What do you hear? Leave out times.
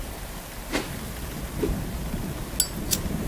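Rainstorm.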